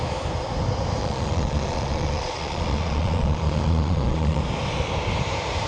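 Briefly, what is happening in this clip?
Eurofighter Typhoon twin jet engines.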